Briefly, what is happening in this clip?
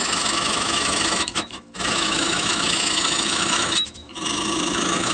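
A hand file rasping across the edge bevel of a steel round-knife blade.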